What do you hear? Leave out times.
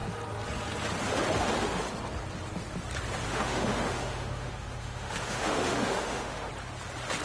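Small motor launch under way on a river.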